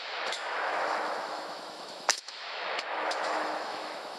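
Two rifle shots fired at close succession: the rolling echo of a shot fired just before, then a second sharp shot about two seconds in, each followed about half a second later by a fainter crack and a long echo rolling back through the woods.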